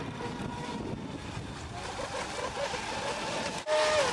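Radio-controlled model power boat's small petrol engine running out on the water, its pitch holding steady, then wavering up and down. The sound drops out briefly near the end, and then the engine is louder with its pitch falling.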